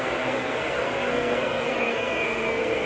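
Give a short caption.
Seibu 2000 series field-chopper electric train heard from inside motor car KuMoHa 2465: the traction motor and gear whine falls steadily in pitch as the train slows.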